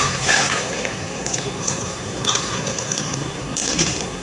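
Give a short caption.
A person chewing a mouthful of food, with irregular crunches as it is bitten.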